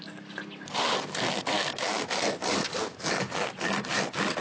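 Serrated bread knife sawing back and forth through a freshly baked loaf of pot bread, in quick strokes about four a second, starting about a second in.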